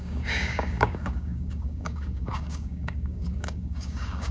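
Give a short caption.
Pages of a picture book being handled and turned.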